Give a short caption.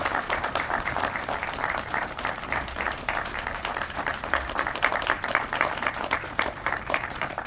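A crowd applauding.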